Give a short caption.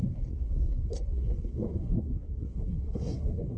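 Wind buffeting the microphone with a low rumble, while small waves slap irregularly against the boat's hull.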